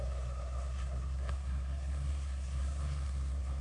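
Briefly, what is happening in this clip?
Diesel engine of a pontoon-mounted Hitachi excavator running steadily with a deep, even hum, its tone shifting a little a few times as the machine works.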